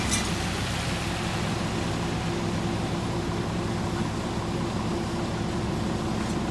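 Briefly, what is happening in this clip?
Mack LE rear-loader garbage truck's engine idling steadily.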